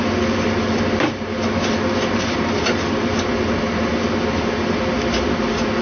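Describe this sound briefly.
Scattered light taps and knocks of a brush working over the rusted top of a metal electrical box.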